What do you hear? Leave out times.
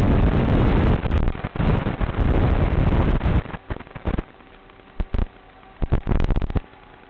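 Steady electrical hum and hiss on the analog FPV video link's audio, broken by loud bursts of crackling static as the radio signal breaks up.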